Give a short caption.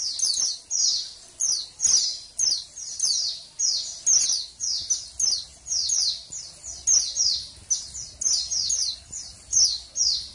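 Female white-eye (pleci) calling without pause.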